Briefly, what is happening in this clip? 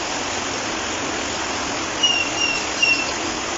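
Shallow stream water flowing steadily.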